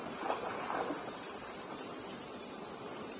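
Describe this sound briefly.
A steady, high-pitched chorus of summer insects that does not let up, with a few faint short chirps now and then.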